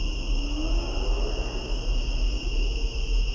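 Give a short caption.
Night chorus of crickets and other insects: a steady, high-pitched trilling in several layers.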